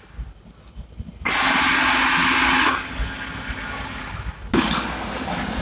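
Eufy robot vacuum cleaner running: a steady whirring hiss from its suction motor and brushes. It starts after about a second and a half of near silence, is loudest for about a second and a half, then goes on fainter, with one sharp click a little before five seconds in.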